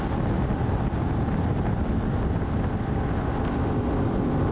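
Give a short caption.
Bass boat's outboard motor running at speed, with water rushing past the hull and wind on the bow-mounted microphone.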